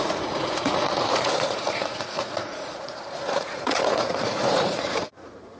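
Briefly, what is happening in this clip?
Skateboard wheels rolling on concrete, with sharp pops and landing clacks of the board.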